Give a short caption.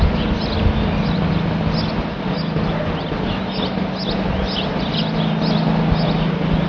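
Small birds chirping, many short quick high chirps repeating throughout, over a steady low hum and a rumble of wind on the microphone.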